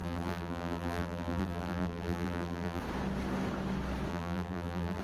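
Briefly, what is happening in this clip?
A motorboat's engine drones steadily, with a constant low hum, under heavy wind noise on the microphone and the rush of water along the hull.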